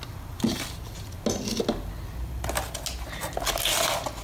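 Plastic bags and tissue paper crinkling and rustling as kit parts are handled in a cardboard box, with a few short, sharp rustles in the first two seconds and a longer crinkle near the end.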